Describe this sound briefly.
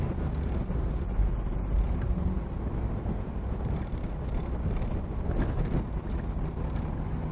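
1962 Corvette's 300 hp 327 cubic-inch small-block V8 running as the car drives at highway speed, heard from the open convertible cockpit along with steady wind and road noise.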